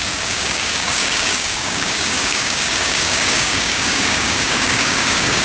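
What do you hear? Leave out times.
Heavy rain falling steadily in a thunderstorm.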